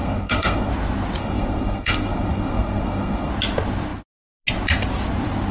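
Scattered sharp clicks of laptop keys and mouse buttons during typing, about eight in all, some in close pairs, over a low steady room hum that drops out briefly past the middle.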